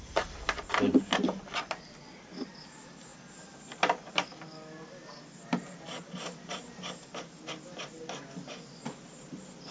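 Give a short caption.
Light clicks and knocks of plastic as the battery compartment cover is handled and fitted into a Honda BeAT scooter's floorboard.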